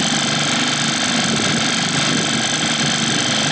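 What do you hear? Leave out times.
Small dinghy outboard motor, cowling off, starting on the pull cord.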